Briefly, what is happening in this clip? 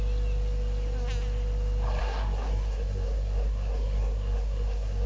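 Steady electrical hum and thin buzzing tone, unchanging throughout.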